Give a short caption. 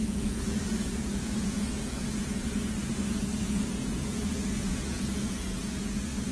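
Air-fed paint spray gun hissing steadily as pink paint is laid onto a VW Beetle's body, over a steady low hum.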